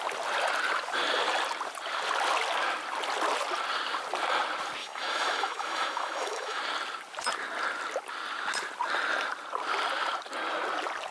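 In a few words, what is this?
movement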